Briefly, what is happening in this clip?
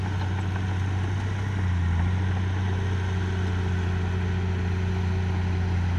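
Diesel engine of heavy earth-moving machinery running steadily with a low, even drone. It dips briefly a few times.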